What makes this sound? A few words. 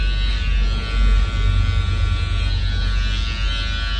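hair clipper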